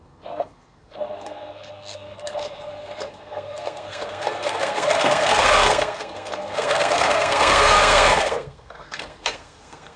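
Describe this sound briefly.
Pfaff electric sewing machine stitching a seam: a brief burst.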